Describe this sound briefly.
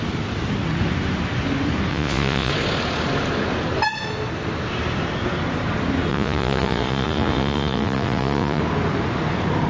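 Steady road traffic noise with vehicle horns honking in short toots.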